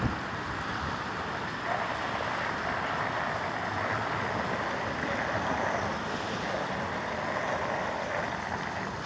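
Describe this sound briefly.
Wind gusting on a phone's microphone over a steady outdoor rushing noise, with irregular low rumbles from the gusts.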